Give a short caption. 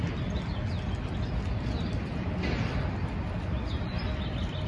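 Small birds chirping over a steady low rumble of outdoor street noise.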